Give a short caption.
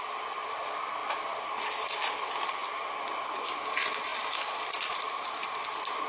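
A metal spoon stirring sticky seasoned rice in a ceramic bowl with soft squishing.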